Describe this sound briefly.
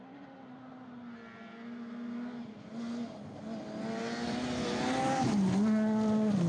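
Rally car approaching at speed on a gravel stage road, its engine growing steadily louder as it nears.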